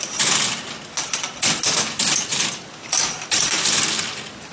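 Plastic balls rolling and clattering through the tracks and elements of a K'NEX ball machine: irregular clicks and knocks, some louder than others, coming several times a second.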